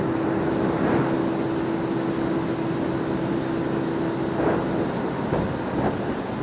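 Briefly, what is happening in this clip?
Motorcycle riding along a road at steady speed: wind rushing over the camera's microphone over a steady engine hum.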